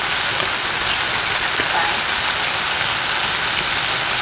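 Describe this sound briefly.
Chopped vegetables sizzling steadily as they fry in a pan, with a few sharp clicks of the spoon against the pan as they are stirred. The sizzle swells slightly.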